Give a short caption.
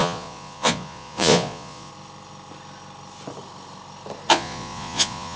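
Pneumatic framing nailer firing nails through pine planks into the wooden beams.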